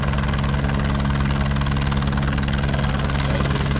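Medical airlift helicopter running steadily: a steady low hum under a rapid, even beat of the rotor blades.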